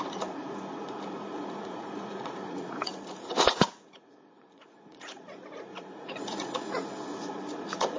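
Cordless impact driver tightening a leaf-spring shackle bolt, hammering in short rapid rattling bursts, once about two and a half seconds in and again loudest near the end, over a steady background hum. Bolting up the shackle draws the polyurethane bush, pushed out when the pin was knocked through, back into place.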